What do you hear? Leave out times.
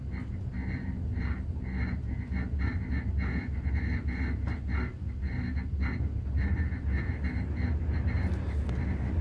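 Gondola cabin riding along the haul rope, heard from inside.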